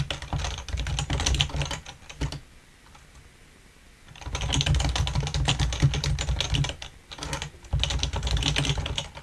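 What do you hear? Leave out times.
Typing on a computer keyboard.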